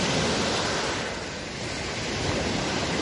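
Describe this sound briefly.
Small sea waves breaking and washing up the sand at the shoreline.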